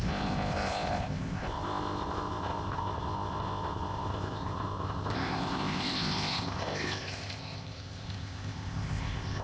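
Several Indian V-twin motorcycles pulling away and riding past, their engines rumbling and revving, with a swell as bikes go by about two-thirds of the way through. The sound changes abruptly a few times. Near the end it turns into one bike's engine heard from the rider's seat.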